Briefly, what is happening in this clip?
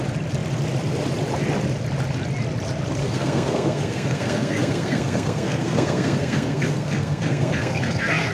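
Lakeside ambience: a steady low hum under indistinct distant voices and small waves lapping.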